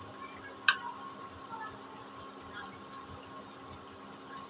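Garlic pakoras shallow-frying in oil on low heat: a faint, steady sizzle with small crackles, and one sharp tap of the metal spatula on the pan just under a second in.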